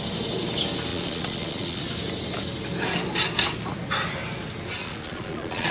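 A long-handled garden tool scraping and dragging through loose compost and wood-chip litter: several short scraping rustles, some close together about two and a half seconds in.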